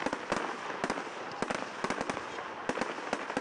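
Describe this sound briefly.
Aerial fireworks bursting in rapid succession.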